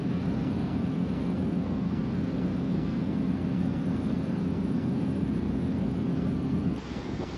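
Fishing charter boat under way: its engine runs at a steady drone over the rush of water from the wake. About six and a half seconds in, the sound changes suddenly to wind on the microphone and the hiss of open water.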